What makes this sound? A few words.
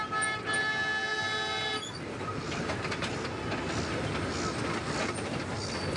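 miniature train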